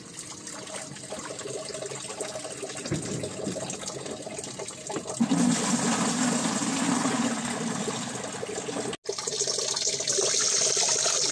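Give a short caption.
Running water, splashing and pouring, in several edited shots with abrupt cuts.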